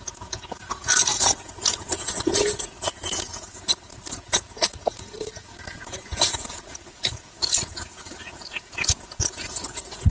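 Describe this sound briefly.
A person chewing raw meat, heard as irregular soft wet clicks and smacks of the mouth.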